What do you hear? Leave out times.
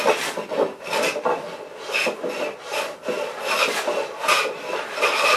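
Strokes of a small wooden Japanese hand plane (kanna) shaving a timber bargeboard, each one a short rasping hiss of the blade cutting through the wood.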